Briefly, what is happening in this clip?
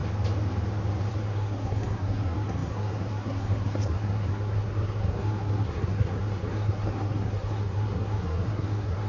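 Chef's knife slicing braised pig's trotters on a wooden cutting board.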